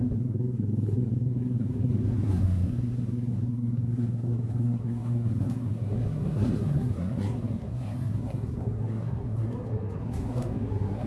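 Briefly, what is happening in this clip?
A steady low motor hum, with a few knocks from things being handled.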